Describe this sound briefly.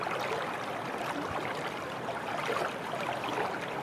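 Small waterfall: water splashing and trickling steadily, an even rush dotted with many small splashes.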